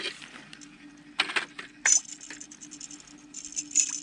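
A few sharp clicks and rattles from an ice-fishing rod, spinning reel and Jaw Jacker rod holder as the rod is taken up to fight a hooked brook trout, with a busier rattling stretch near the end.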